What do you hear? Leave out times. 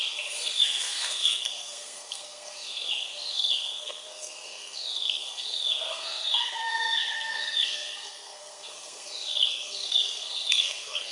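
A bird calling over and over outdoors.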